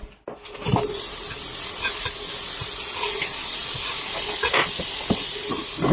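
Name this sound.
frying pan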